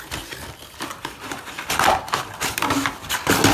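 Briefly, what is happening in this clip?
Cardboard box and packaging inserts rustling, scraping and crinkling in irregular bursts as hands work a boxed bike pedal out of the packaging, with several louder scrapes along the way.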